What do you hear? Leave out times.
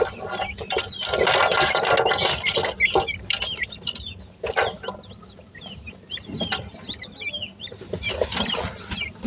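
Francolin chicks cheeping and chirping with many short calls, with louder rustling bursts of dry soil and grit as they scratch and peck in the dirt.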